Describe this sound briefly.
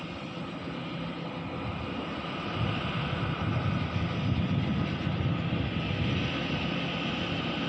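Kaset Pattana 'Ngern Mee' rice combine harvester's diesel engine running steadily under load as the machine works across the field.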